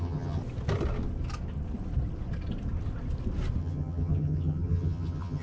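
Boat engine running steadily under wind buffeting the microphone, with a few sharp knocks.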